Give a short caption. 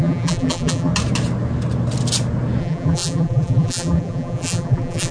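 Stiff bristles of a flat paintbrush being flicked with a finger to spatter distress ink onto paper.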